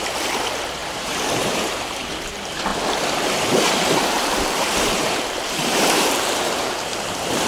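A steady rush of wind and water, swelling and easing every couple of seconds.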